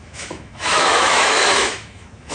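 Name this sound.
scraping tool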